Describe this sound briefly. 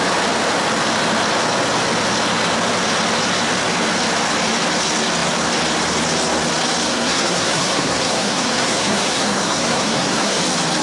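Turboprop aircraft engines and propellers running loud and steady, a dense rush of noise.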